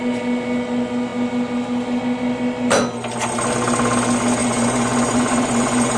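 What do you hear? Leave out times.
SPEX SamplePrep 8000D Mixer/Mill running: the electric motor hums while the two vial clamps shake back and forth in a steady, rapid mechanical rattle.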